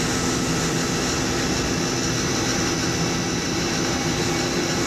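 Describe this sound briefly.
Polypropylene staple fiber production line machinery running: a loud, steady machine drone with several constant tones over a broad rushing noise.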